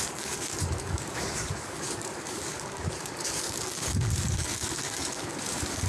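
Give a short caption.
Plastic-wrapped rolls of suit fabric rustling and crinkling as they are handled and laid out, with scattered sharp crackles and soft low thumps.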